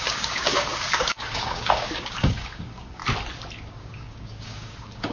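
Hooked sheepshead thrashing and splashing at the water's surface beside a kayak. After a sudden cut come two or three dull thumps.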